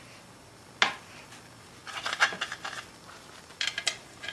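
Knife tapping and scraping against a chopping board as the crusts are cut off a slice of bread: a sharp tap about a second in, then a cluster of clicks and scrapes around the middle, and two more taps near the end.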